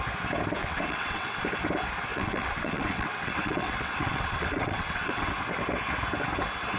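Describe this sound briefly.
Electric hand mixer running at a steady hum as its beaters cream butter in a glass bowl, with frequent irregular knocks of the beaters against the bowl.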